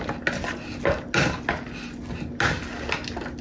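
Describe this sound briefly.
A spatula scrapes a frying pan and knocks and clinks against a glass mixing bowl, over a dozen sharp hits, as stir-fried filling is mixed into rice.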